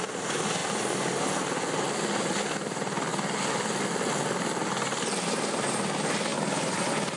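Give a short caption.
Light single-engine helicopter hovering low, its water bucket slung on a line below.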